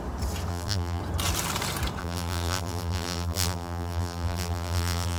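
Someone chewing and crunching fried food, with a few small clicks and crackles, over a low steady hum.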